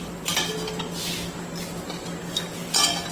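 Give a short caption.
A few short clinks and knocks of ceramic dishes on a counter.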